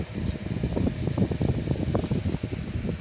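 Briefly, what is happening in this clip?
Moving air, most likely from a room fan, buffeting the microphone.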